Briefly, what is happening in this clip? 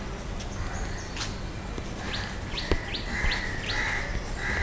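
Small birds chirping.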